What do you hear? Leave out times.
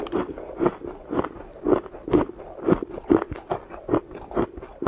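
A person biting and chewing chunks of packed shaved ice close to the microphone.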